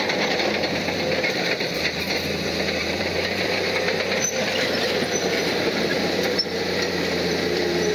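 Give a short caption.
Heavy earthmoving machinery with a diesel engine running steadily, with a constant low hum and many small scattered clicks.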